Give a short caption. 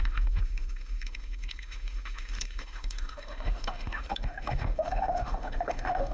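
Muffled pond water heard through a GoPro submerged in a goldfish pond: gurgling and trickling with a steady low hum underneath, and a few sharp knocks. Before the camera goes under.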